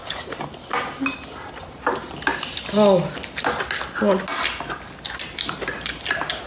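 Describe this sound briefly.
Spoons clinking against ceramic bowls and a clay pot during a meal: many short, sharp, ringing clinks scattered irregularly throughout, with a little quiet talk in places.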